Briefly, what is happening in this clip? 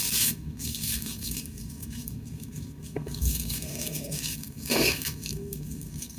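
Raffia strands rustling and crinkling in the hands while a small bow is tied.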